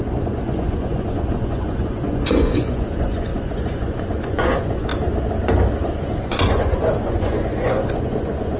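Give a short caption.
Ground onion-tomato paste sizzling in hot oil in a metal pot, with a steel ladle knocking against the pot several times.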